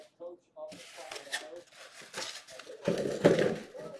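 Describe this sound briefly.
Indistinct talking, with cardboard boxes being handled.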